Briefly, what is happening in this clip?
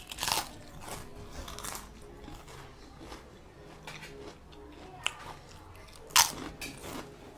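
A person biting into food and chewing it close to the microphone.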